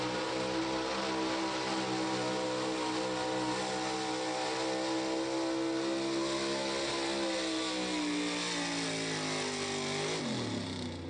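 Pro stock 4x4 pulling truck's engine running at high revs under load, the pitch holding steady, then sagging, then falling sharply about nine and a half seconds in as the revs drop.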